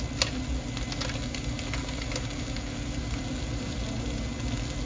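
Crabs in sauce sizzling in a wok, with scattered crackles and pops, the sharpest about half a second in, over a steady low hum.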